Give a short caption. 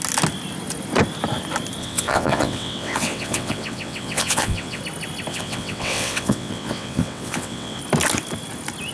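Crickets chirping in a steady high trill, with scattered sharp clicks and knocks of objects being handled on a table.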